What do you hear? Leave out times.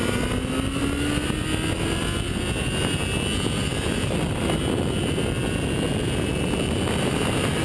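Yamaha sportbike engine pulling hard.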